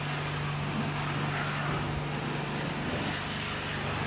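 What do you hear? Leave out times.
High-pressure washer jet spraying water onto a car's body panels: a hiss of spray that swells and fades as the jet is moved across the car, over a steady low hum.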